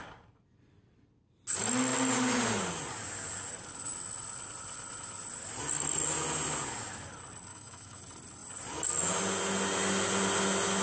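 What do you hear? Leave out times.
Four small brushless quadcopter motors with propellers, driven by Emax Simon 12A speed controllers, spinning up and winding down again and again as the throttle is varied, over a high steady whine.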